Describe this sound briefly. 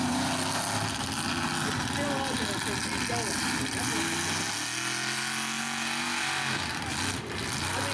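Mega truck engine revving hard under load.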